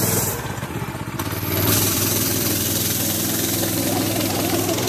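Go-kart's small engine running as the kart drives off. The engine note drops back about half a second in, picks up again near two seconds, then holds steady.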